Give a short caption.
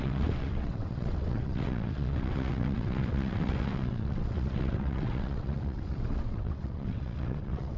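Wind buffeting the microphone: a loud, low rumbling noise that swells and eases in gusts throughout.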